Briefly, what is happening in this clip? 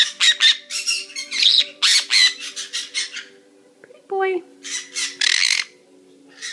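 Fiery-shouldered conure squawking.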